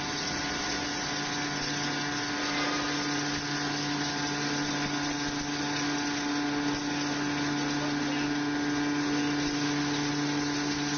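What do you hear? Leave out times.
Soybean grinding mill running steadily while soybeans feed from its hopper into the grinder. It gives a constant hum and whine over a high hiss.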